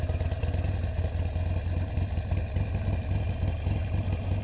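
Harley-Davidson Sportster 1200's air-cooled V-twin running steadily at low revs, with a fast, even pulse and no revving.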